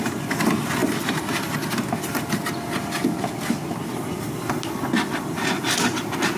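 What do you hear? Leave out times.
Irregular light clicks, taps and rustling as the trunk's side trim lining is pressed and tucked back into place by hand and with a plastic trim tool.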